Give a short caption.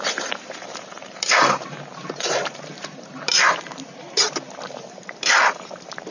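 Fish curry bubbling in a metal kadai while a metal spatula stirs it.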